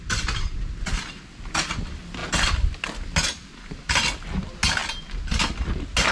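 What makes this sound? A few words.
metal clinks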